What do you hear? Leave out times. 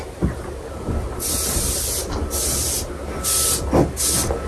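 Aerosol spray can hissing in several short sprays.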